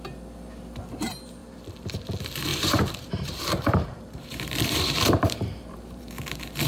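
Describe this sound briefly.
Chef's knife chopping an onion on a wooden cutting board.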